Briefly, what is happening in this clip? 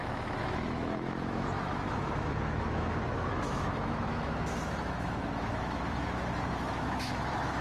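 Heavy diesel trucks driving past one after another, their engines running under load as they pull away.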